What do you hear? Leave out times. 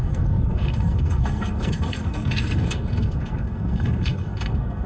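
Wind rumbling on the microphone and water washing along a small sailboat's hull as it sails, with scattered light clicks and knocks throughout.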